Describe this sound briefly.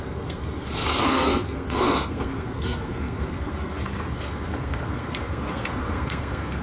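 Cold sesame noodles slurped from chopsticks.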